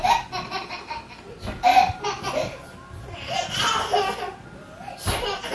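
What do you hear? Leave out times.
Toddler laughing in several bursts of giggles.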